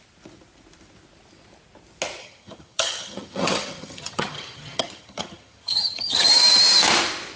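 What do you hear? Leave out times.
Scattered knocks and clicks of a hard plastic box and tools being handled.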